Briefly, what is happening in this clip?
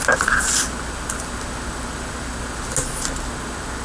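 Double-sided score tape being pulled off its roll and its liner peeled, with scattered short crackling and scratching sounds as it is laid and pressed along the cardstock edges.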